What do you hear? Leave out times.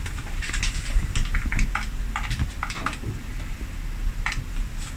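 Scattered light clicks and taps of things being handled on a kitchen worktop.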